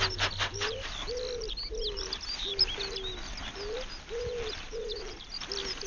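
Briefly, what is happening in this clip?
Birds singing and chirping.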